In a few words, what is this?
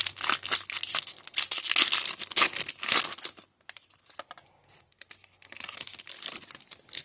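card pack wrapper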